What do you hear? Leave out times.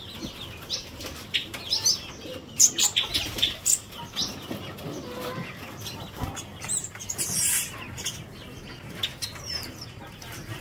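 Caged birds fluttering and flapping their wings in uneven bursts, mixed with many short, high chirps.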